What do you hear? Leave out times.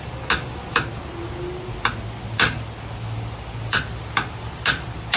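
Kitchen knife chopping garlic cloves on a wooden cutting board.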